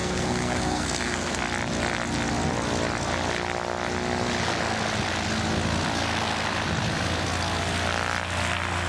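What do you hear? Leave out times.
Light propeller airplane's piston engine running steadily at low power, its note shifting up and down a few times as the engine speed changes.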